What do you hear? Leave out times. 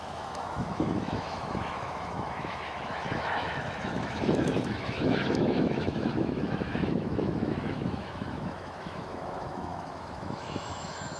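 Jet aircraft flying passes.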